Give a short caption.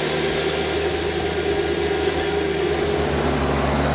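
Compact tractor diesel engine running steadily under work.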